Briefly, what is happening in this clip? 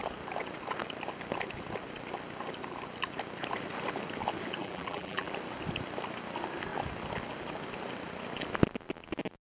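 Shiba Inu lapping water from a small metal camp cup.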